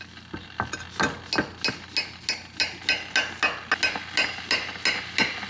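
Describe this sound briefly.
A serrated knife sawing through the crust of a baked cornbread in a round baking pan.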